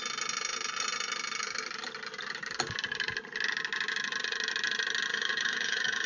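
Magnetic stirrer hotplate running, spinning a stir bar in a flask of liquid: a steady motor whine of several tones. The pitch shifts about halfway through, and there is one brief knock a little before that.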